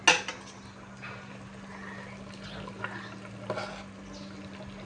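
A metal ladle knocks sharply against a metal cooking pot once, then clinks lightly as it stirs the fish in its sauce, over a steady low hum.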